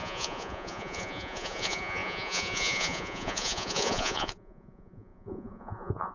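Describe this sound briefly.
Car tyre rolling slowly over tubes of toothpaste on paving, crushing them flat: a run of sharp cracks and crackles as the tubes burst and squirt out their contents. Before that, scattered light clicks as lollipops lying on the paving are handled.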